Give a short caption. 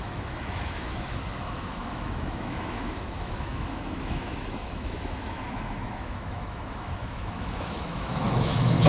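JR West 227 series electric train approaching with a steady rumble.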